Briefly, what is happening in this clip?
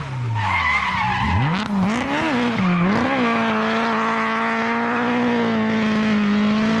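Historic rally cars, Mk2 Ford Escorts and a BMW E30, driven hard one after another. Their engines rev high, and the pitch repeatedly climbs and drops through gear changes and lifts.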